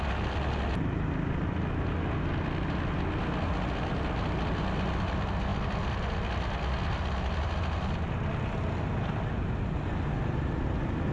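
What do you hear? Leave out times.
Steady road noise from riding a motorcycle through city traffic: a constant low wind rumble on the microphone, mixed with the engines of surrounding motorbikes, an auto-rickshaw and cars.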